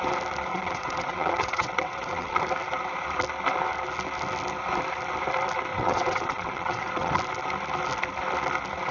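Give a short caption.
Wood rubbing and crackling continuously close to the microphone, full of small sharp clicks, over a steady drone.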